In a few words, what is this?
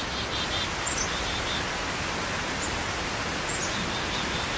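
bird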